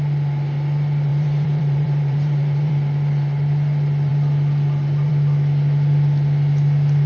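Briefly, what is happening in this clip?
Steady, unchanging low hum.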